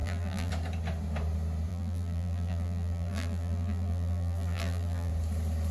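Hitachi ZX48U mini excavator's diesel engine running steadily at a low hum. Scattered sharp clicks and snaps sound over it as the bucket works through the undergrowth.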